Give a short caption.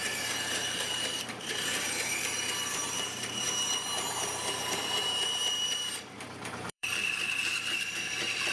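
Homemade band saw running and cutting wood.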